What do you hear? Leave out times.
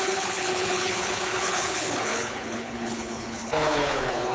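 Yamaha XJ6 600 cc inline-four engine through a straight pipe with no muffler, running loud at high revs.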